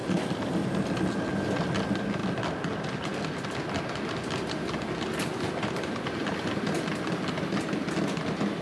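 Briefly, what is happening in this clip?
Märklin HO scale model trains running on the layout track: a steady rolling rumble with frequent irregular sharp clicks as the wheels pass rail joints and points.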